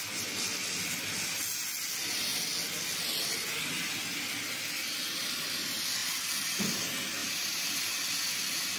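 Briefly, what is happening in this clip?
Oxy-LPG brazing torch flame hissing steadily as it heats a copper pipe.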